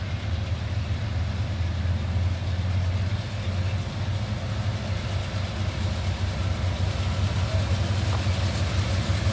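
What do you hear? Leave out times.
CSX, Union Pacific and Canadian Pacific diesel-electric locomotives working hard under heavy load, hauling a freight train up a steep grade. The deep engine rumble steadily grows louder as the units approach and pass.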